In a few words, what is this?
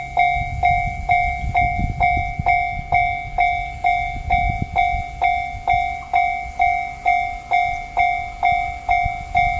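level crossing bell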